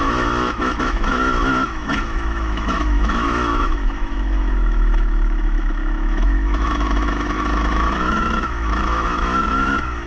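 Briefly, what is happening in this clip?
An engine running, its pitch rising and falling repeatedly as it revs, over a steady low rumble.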